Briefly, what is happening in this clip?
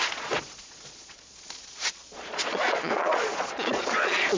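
Men scuffling on rough ground: footsteps and sharp knocks.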